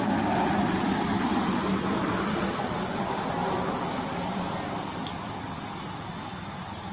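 Insects droning at one steady high pitch over a low, even background hiss, cutting off abruptly near the end.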